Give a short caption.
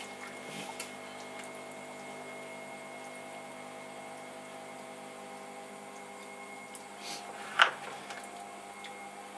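An electric pottery wheel runs steadily with a motor hum of several steady tones.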